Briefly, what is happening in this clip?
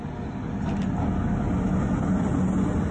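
SNCF BB 75000-class diesel-electric locomotive passing close by at low speed while shunting. Its engine is running, with a low rumble that grows louder as it draws level.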